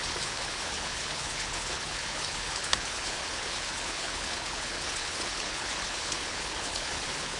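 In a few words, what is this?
rain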